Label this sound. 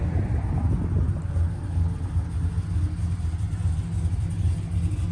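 truck engine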